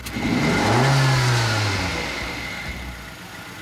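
Car engine running with one spark plug out for a running compression test, revved once as the throttle is snapped open. A click comes just before; the engine's pitch climbs quickly for about a second, then falls back toward idle as it quietens.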